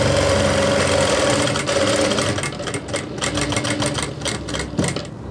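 Sewing machine stitching through a folded double layer of cloth. It runs steadily for about two seconds, then slows to distinct single stitches, as when easing stitches around a curve, and stops shortly before the end.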